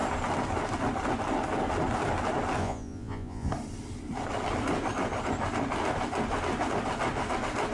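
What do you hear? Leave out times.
Fingertips scratching and rubbing through long hair on a scalp, close to the microphone: a dense, rapid, crackly scratching that stops for a moment a few times.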